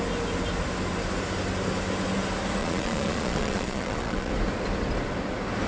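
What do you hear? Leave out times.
Steady drone of a KSRTC bus's diesel engine and road noise, heard from inside the cabin near the front while the bus is under way.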